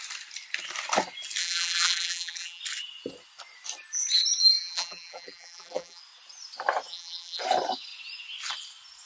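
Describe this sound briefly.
A small cardboard box being opened by hand: a pen scraping through the tape, cardboard flaps squeaking open, crumpled tissue paper crackling and rustling, and light knocks as small plastic parts are set down on a mat.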